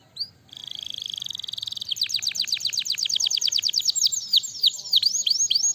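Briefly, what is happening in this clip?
Domestic canary singing.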